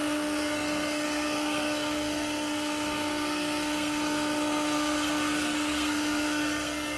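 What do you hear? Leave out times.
Hydraulic power unit of a vertical scrap-cloth baling and bagging machine running with a steady hum.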